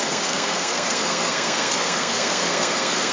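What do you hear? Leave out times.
A steady, even hiss that holds a constant level, with no distinct knocks or clicks.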